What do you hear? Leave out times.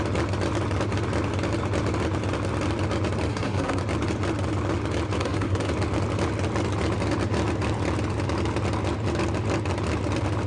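Supercharged V8 of an Austin gasser, running on open headers at its first fire-up.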